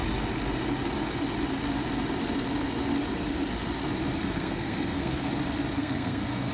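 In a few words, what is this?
chainsaw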